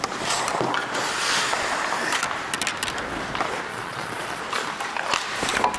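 Ice hockey skates carving and scraping on the ice close to the microphone, with scattered sharp clacks of sticks and puck.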